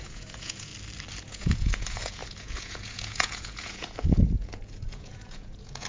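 Plastic bubble-wrap packaging crinkling and crackling as hands squeeze and pull it open, with two dull thumps, about two seconds and four and a half seconds in.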